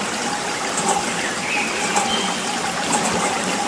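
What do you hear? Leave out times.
Thin stream of water trickling and splashing from a small tube onto a plastic toy combine harvester and into wet sand.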